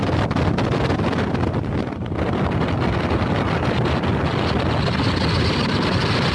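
Strong storm wind buffeting a phone's microphone: a loud, steady rumbling roar that drops out briefly right at the start.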